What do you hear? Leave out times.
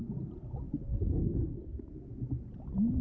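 Humpback whale calls heard underwater: several short, low grunts and moans, some in quick runs of three or four pulses, over a steady low rush of water.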